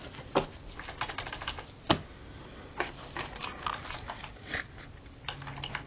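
Sports trading cards being handled and squared up on a table: a scatter of light clicks and taps of card edges, with two sharper taps about a half and two seconds in.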